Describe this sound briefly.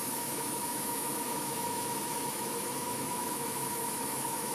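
Vacuum cleaner running steadily: a constant whine over a hiss.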